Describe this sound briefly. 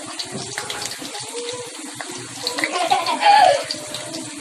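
Breaded fish fillets deep-frying in oil in an aluminium wok: a steady sizzling hiss with fine crackles, the fillets still cooking toward golden brown.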